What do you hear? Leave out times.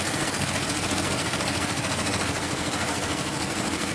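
Industrial embroidery machine stitching quilted leather.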